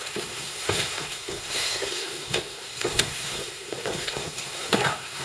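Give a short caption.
Footsteps going down carpeted stairs and across a hardwood floor: irregular knocks and taps.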